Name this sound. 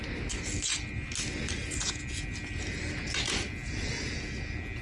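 model train car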